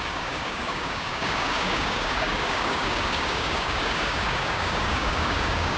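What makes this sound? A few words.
rushing noise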